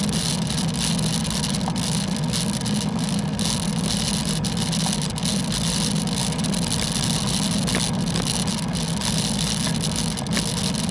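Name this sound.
wind noise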